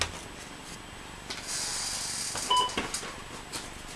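A soft knock as a large paperback comic album is set into a clear plastic display stand, followed by a light rustle of the book and a small click. A brief faint beep sounds near the middle.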